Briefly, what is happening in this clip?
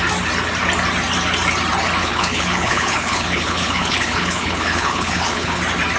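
Aquarium running: a steady bubbling and trickle of water from the filter and rising air bubbles, over a low steady hum.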